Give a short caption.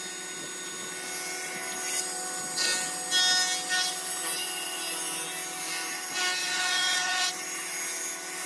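Table saw ripping a wooden board: the spinning blade's steady whine and hum, with the cutting noise rising and falling as the wood is fed through.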